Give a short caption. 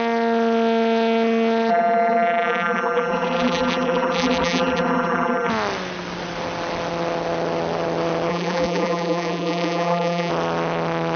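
ParkZone T-28 Trojan RC plane's electric motor and propeller whining, heard from the onboard camera, with wind rushing past.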